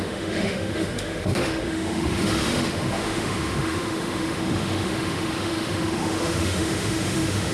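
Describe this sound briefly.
XYZ CT65 CNC lathe running: a steady hum.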